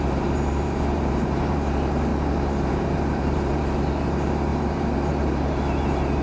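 Fire rescue truck's engine idling steadily, heard from inside the cab, with a constant low hum.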